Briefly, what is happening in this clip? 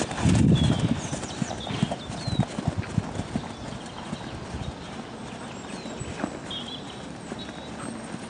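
Horse's hooves thudding on a sand arena close by.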